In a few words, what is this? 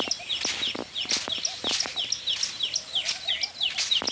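bird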